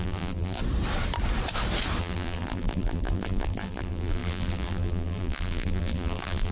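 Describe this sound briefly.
Steady wind noise on the microphone.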